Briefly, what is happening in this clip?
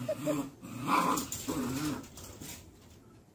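Husky puppy growling and yipping in play at its own reflection.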